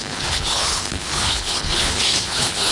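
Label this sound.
whiteboard eraser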